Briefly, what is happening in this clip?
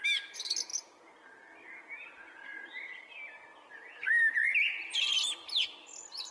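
Common blackbird singing.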